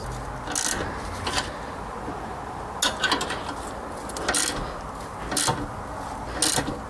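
Hand ratchet clicking in short bursts about once a second as the strut-to-hub bolts are tightened, each back-swing giving a brief run of pawl clicks.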